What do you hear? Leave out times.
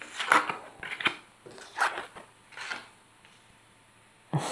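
Oracle cards being drawn and laid on a cloth-covered table.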